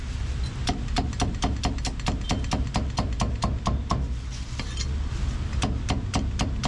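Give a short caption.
A heavy cleaver chopping roast pork belly on a thick wooden chopping block.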